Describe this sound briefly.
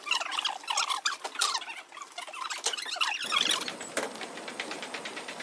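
Broth at a rolling boil, bubbling and popping.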